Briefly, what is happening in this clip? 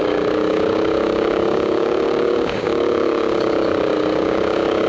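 Go-kart engine running hard at high revs.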